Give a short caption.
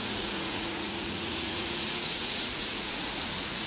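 Street traffic on a wet road: a steady hiss of tyres on wet pavement with engines running low underneath, swelling as cars pass close.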